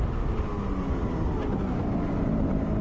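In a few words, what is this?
kart engine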